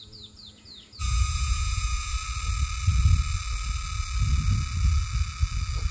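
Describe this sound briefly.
Forest ambience of insects buzzing in steady high tones, with a few short bird chirps and a low rumble under the loudest stretch.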